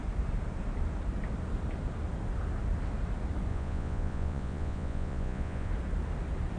cologne, rhein, rheinauhafen, zwei schiffe
project: social ambiences/ listen to the people - in & outdoor nearfield recordings